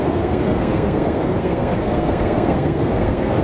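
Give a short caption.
Short-track stock car engine running hard at racing speed, its pitch rising and falling slowly, under a steady rush of noise.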